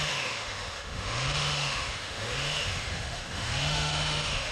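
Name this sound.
hedge trimmer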